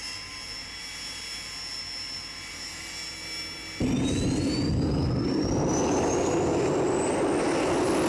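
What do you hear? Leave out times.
Small gas turbine engine of a Honda Z jet car, running on Jet B fuel, starting up: a whine climbs steeply in pitch as the turbine spools up and settles into a steady high whine.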